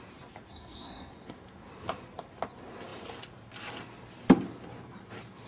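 Plasterer's trowel scraping and tapping against a hand-held hawk and the wall while spreading coloured finishing render, in scattered short strokes. A single sharp knock about four and a half seconds in is the loudest sound.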